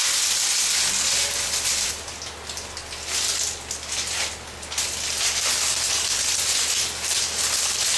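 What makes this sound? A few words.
hair dye brush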